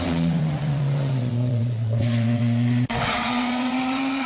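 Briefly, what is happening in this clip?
Rally car engines at high revs. The note climbs.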